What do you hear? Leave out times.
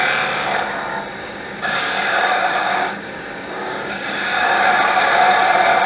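Wood lathe spinning a pen blank on a slimline pen mandrel at about 2300 RPM while a gouge rides the bevel and cuts it. There are three passes of cutting hiss.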